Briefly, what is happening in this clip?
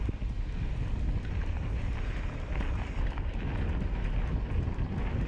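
Wind noise on the microphone mixed with a mountain bike's knobby tyres rolling fast over a dry dirt trail, with frequent small clicks and rattles from the bike as it runs over bumps.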